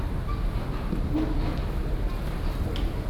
Shulin Station, New Taipei City - Escalators
Old escalator noise, Sony PCM D50 + Soundman OKM II